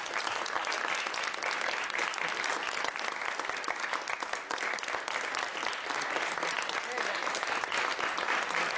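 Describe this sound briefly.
Audience applauding, loud and sustained, with voices mixed in.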